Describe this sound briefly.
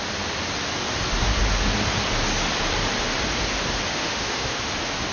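Steady hiss of noise.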